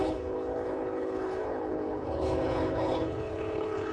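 Diesel locomotive air horn sounding a long, sustained chord over a low engine rumble, its pitch stepping down slightly about two seconds in.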